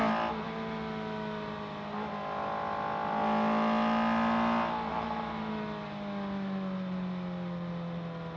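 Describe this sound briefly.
Suzuki Hayabusa 1300 inline-four engine of a lightweight track car revving hard, rising and falling several times through acceleration, gear changes and lifts.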